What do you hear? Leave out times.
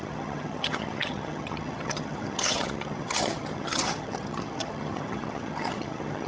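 A person chewing and eating a last mouthful of fried rice, with scattered sharp clicks and small mouth and utensil noises over a steady low background hum.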